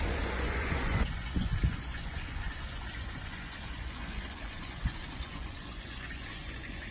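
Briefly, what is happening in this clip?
Water pouring from a small spout in a garden ornamental pool's stone wall and splashing into the pool.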